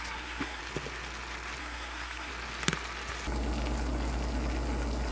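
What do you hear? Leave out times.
A pot of drained boiled potatoes steaming dry on the stove: a faint steady hiss with a few light clicks.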